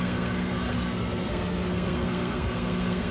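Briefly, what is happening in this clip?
Arctic Cat Wildcat XX side-by-side's twin-cylinder engine running at a steady pitch while under way, with wind rushing over the microphone in the open cab.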